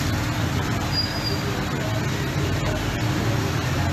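Steady background rumble and hiss of a busy street food stall, with no single distinct event.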